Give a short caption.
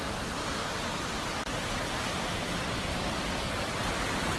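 Sea waves breaking and washing onto the shore, swelling louder now and then, with wind buffeting the microphone.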